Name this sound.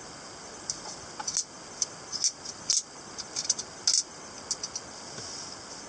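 switchblade knife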